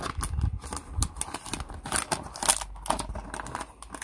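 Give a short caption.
Gloved hands handling a trading card and its clear plastic holder: irregular crinkling and rustling of plastic.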